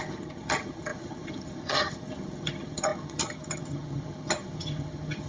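Small clicks and taps of 3D-printed plastic leg links and pin joints being handled and fitted together, with one sharper click about two seconds in and a scatter of fainter ticks after it.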